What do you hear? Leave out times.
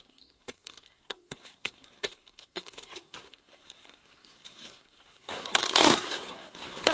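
Cabbage heads being cut from their stalks with a knife: crisp crunching and snapping of the stems and leaves among rustling leaves.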